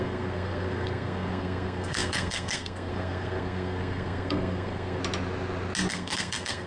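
MIG welder arc striking in two quick runs of short zaps, about five each, a few seconds apart: stitch or spot welding a patch panel into thin sheet steel. A steady low hum runs underneath.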